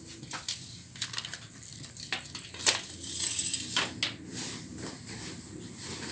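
Scattered clicks, taps and crinkly rustling of materials being handled, with one sharper click about two and a half seconds in.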